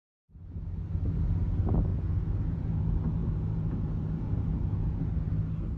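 Car driving at road speed, heard from inside the cabin: a steady low drone of engine and tyre noise. It drops out completely for about half a second just after the start, then carries on unchanged.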